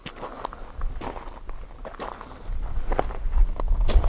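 Footsteps crunching on loose gravel and rock, an uneven run of steps. A low rumble joins in about two-thirds of the way through.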